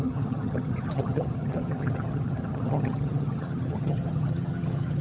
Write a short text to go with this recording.
The Great Cataraqui River, with Kingston's 'singing bridge' in the distance, and rustling grasses. The 'Tannery Lands' are a derelict and poisoned area where there was formerly industry that used nasty chemicals and heavy metals. The ground here is heavily contaminated but it is also an area that nature is reclaiming, and you can easily see osprey, herons, otters, beaver, and many turtles.